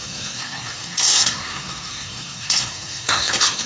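Green peas frying in hot oil and onion tempering in a steel kadhai, a steady low sizzle. Metal utensils scrape the pan about a second in, again near three seconds, then several quick times near the end as the peas are stirred.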